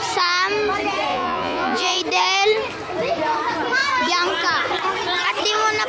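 A group of students chattering and calling out over one another in high-pitched young voices.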